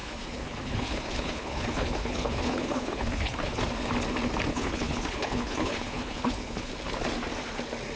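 Mountain bike rolling down a rocky trail: tyres rumbling over rock with many sharp knocks and rattles, under a steady rushing noise.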